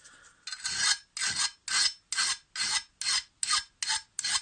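A flat hand file rasping along the steel edge of a lawn mower blade in quick repeated strokes, about two to three a second, starting just under a second in. The blade is being filed back to a straight edge because it is badly damaged.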